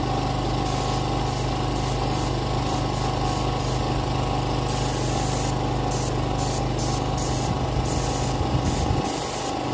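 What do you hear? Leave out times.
Small petrol engine of a portable generator running steadily, with the hiss of a compressed-air paint spray gun coming and going in many short bursts.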